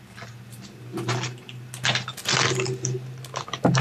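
Light clicks and clatters of small dice dropping and being gathered up on a desk, in short uneven clusters.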